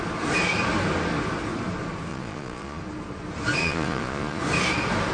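The 1973 Cadillac Fleetwood Brougham's 472 V8 is heard from inside the cabin. It is revved a couple of times, swelling near the start and again around three and a half to four and a half seconds in, with a light pulley squeak chirping on the revs. It is a rather quiet, controlled-sounding V8 with no pronounced burble.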